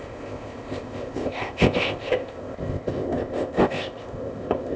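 Irregular scraping and light knocking on a wooden surface during food preparation, a few short strokes with the loudest about two seconds in and again near four seconds.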